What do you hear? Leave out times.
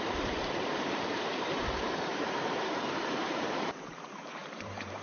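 Rushing water of a rocky mountain stream tumbling over small rapids, a steady loud hiss with two dull low thuds.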